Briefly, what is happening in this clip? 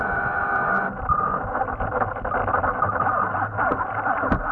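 RC submarine's electric motor whining, its pitch sliding up and down with the throttle.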